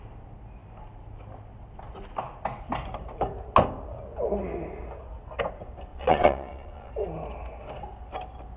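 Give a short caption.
Irregular metal clanks, knocks and clicks of tools and parts being handled while trash whippers (row cleaners) are fitted to a planter's row units.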